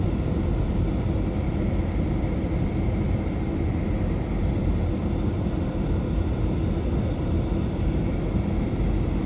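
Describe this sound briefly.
Steady cabin noise inside a Boeing 737-800 on approach: a low rumble of its CFM56 turbofan engines and the airflow past the fuselage, with a faint steady whine.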